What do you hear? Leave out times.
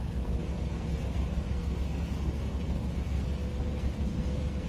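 Steady road drone inside a truck cab at highway speed in the rain: low engine and tyre rumble with the hiss of tyres on the wet road, and a faint steady whine above it.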